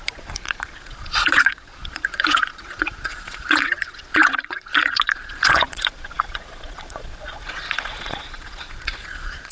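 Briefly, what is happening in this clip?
Pool water sloshing, splashing and gurgling around a camera at the waterline that dips under the surface.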